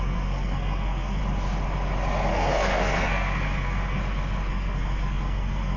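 Car engine idling, a steady low hum heard from inside the cabin, with a brief swell of rushing noise about two seconds in.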